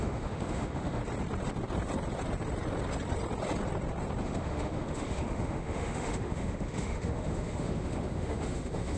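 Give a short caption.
Wind buffeting the microphone, held outside a moving passenger train, over the steady running noise of the coaches on the track, with scattered faint clicks.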